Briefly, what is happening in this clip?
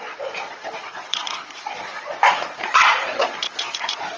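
Illyrian Shepherd dog barking.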